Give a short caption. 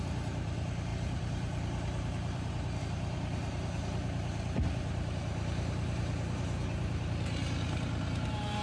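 A steady engine idling.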